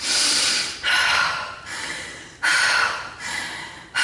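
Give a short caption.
A woman's forceful, rhythmic Tummo breathing through an open mouth, the first round of deep forced inhales and exhales.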